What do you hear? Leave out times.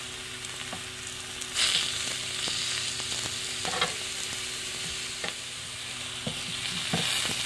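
Vegetables and oyster mushrooms sizzling on the hot plate of a Starfrit Rock smokeless electric grill, a steady frying hiss, with a few light knocks scattered through as the food is moved on the plate.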